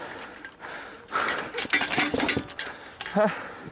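A close exchange in gladiator sparring: a rapid flurry of knocks and clatter from weapons, shields and armour about one and a half seconds in, with voices mixed in. A short shout follows near the end.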